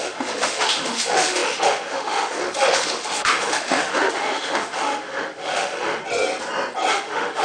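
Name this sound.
dog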